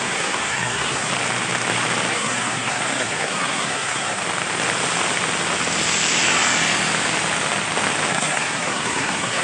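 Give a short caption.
Heavy rain falling steadily on the street and pavement.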